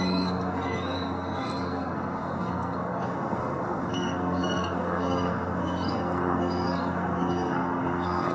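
Birds chirping in short repeated calls over a steady low droning hum and hiss.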